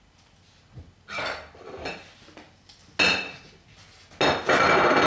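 Kitchen utensils and dishes clattering on the counter: a few light knocks, a sharp ringing clink about two and a half seconds in, then a louder rattling clatter lasting about a second.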